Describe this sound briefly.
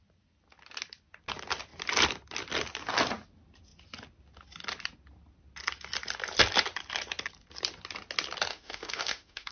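Candy wrappers crinkling and being torn open, in irregular bursts with short pauses.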